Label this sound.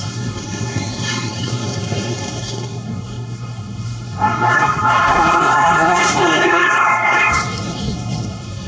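vehicle horn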